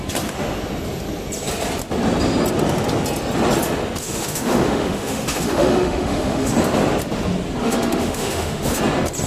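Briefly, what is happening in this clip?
CNC wire bending and punching machine running as it forms metal trash-can support rods.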